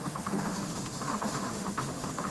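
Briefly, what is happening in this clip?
Steam donkey engine with a vertical boiler running, a steady steam hiss with a fast mechanical clatter from its works.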